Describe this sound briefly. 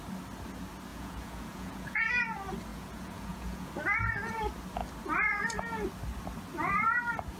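Domestic cat meowing over and over.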